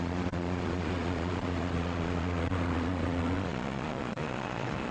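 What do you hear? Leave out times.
City noise heard from high up: a steady wash of distant traffic.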